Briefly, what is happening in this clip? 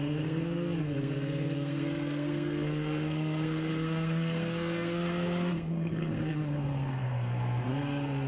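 Mini stock race car's engine heard from inside the cabin, running hard at high revs.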